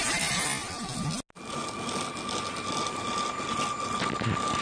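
LEGO Powered Up train motor running with a steady thin whine, and the wheels click over the rail joints of the crossing a few times about four seconds in. Before that, a noisy rustle fades out over the first second and a half.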